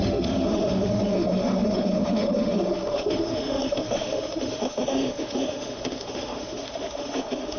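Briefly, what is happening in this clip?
Underwater sound of a scuba dive picked up through the camera's housing: the rushing, crackling bubbles of divers' exhalations from their regulators, swelling and easing several times.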